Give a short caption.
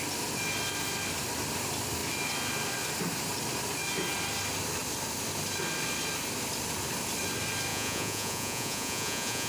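Polygraph hook-thread (Smyth-type) book sewing machine running steadily while sewing folded book signatures: a continuous mechanical clatter with a faint high tone recurring at an even rhythm through each sewing cycle.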